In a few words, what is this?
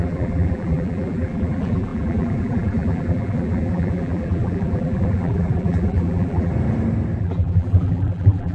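diesel locomotive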